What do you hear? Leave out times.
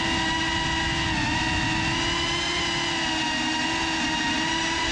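FPV quadcopter's motors and propellers whining steadily, heard from its onboard GoPro, the pitch wavering slightly.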